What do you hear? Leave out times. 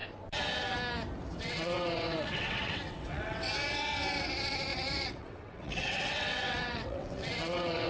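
A flock of sheep bleating, many calls one after another and overlapping, some high and some deep.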